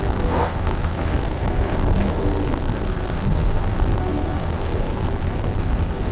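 Loud, even wind rush over the microphone of a camera riding on a radio-controlled slow flyer plane in flight, with low buffeting rumble.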